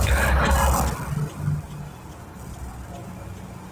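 A faint rustle over a low rumble for about a second, then near silence.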